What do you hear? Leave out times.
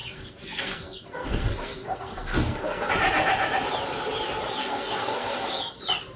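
Chickens clucking in a run of short repeated notes.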